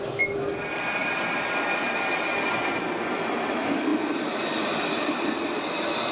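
Dublin Luas light-rail tram passing close by: steady running noise of the car on its rails, with a steady high-pitched whine from about half a second in.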